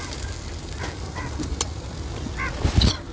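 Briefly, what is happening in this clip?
Small omelette frying in a tiny metal pan.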